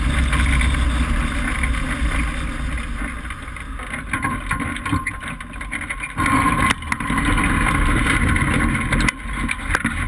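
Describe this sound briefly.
Wind rushing over a hang glider's wing-mounted action camera during the final glide, a loud steady airflow noise that eases off as the glider slows to land.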